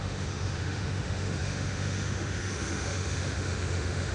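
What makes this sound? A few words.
aircraft engine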